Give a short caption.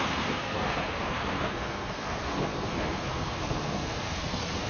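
Thunderstorm.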